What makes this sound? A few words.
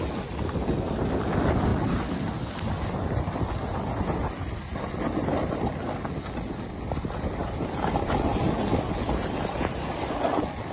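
wind noise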